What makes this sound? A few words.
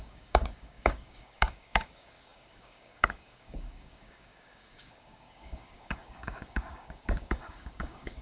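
key clicks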